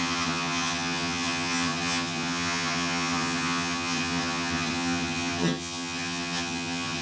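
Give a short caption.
Dozens of robot vacuum cleaners running at once: a steady mechanical whir of many small motors and brushes, with a faint high whine.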